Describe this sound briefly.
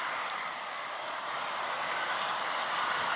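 Jet airliner engine noise at a distance: a steady rush that slowly grows louder.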